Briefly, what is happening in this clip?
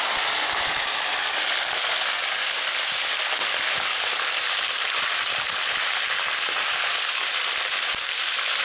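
Trout frying in a pan of hot oil: a steady, dense sizzle and crackle that eases slightly over the stretch.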